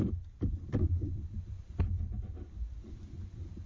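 Handling noise from wiring being worked by hand: low thuds and rumbling with a few sharp clicks, loudest in the first second and again at about two seconds, then fading.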